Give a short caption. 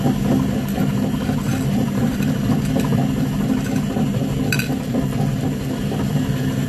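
A small grinder running with a steady motor hum as its auger grinds cookie and candy pieces, with scattered clicks and crackles.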